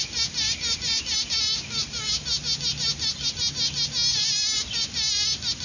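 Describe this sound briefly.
Honey bee buzzing in rapid, uneven bursts, muffled, as it struggles trapped in a spider's web; the pitch wavers at times. This is the distress buzzing of a bee fighting off a spider's attack.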